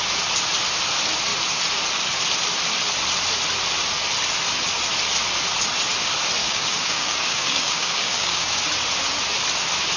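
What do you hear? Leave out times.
Steady rain: an even hiss with faint, scattered drop ticks.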